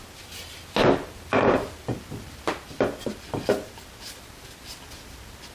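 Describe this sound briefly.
Hardwood chair legs and stretchers knocking against a wooden workbench as the chair frame is handled, with a cloth rag rubbing over the wood between the knocks as excess glue is wiped from the joints.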